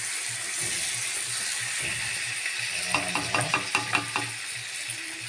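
Meat sizzling as it fries in oil in a pan, stirred with a spatula. A quick run of sharp clicks comes about three seconds in as the spatula knocks and scrapes against the pan.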